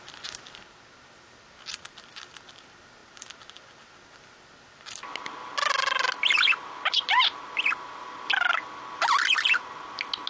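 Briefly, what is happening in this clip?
Budgerigar grinding its beak: soft, scattered scraping clicks in short runs, the sound of a relaxed, contented budgie.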